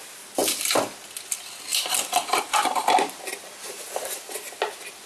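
Hands handling a small perspex enclosure and its back panel: irregular light clicks, taps and scrapes of plastic against plastic and paper as the panel is fitted onto the case.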